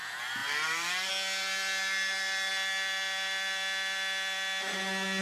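Oscillating multi-tool switched on with a click, spinning up over about a second and a half to a steady buzzing whine, its low hum growing stronger about four and a half seconds in.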